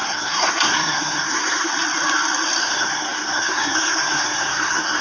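Hitachi crawler excavator's diesel engine running steadily under hydraulic load as the boom swings and the bucket works soil.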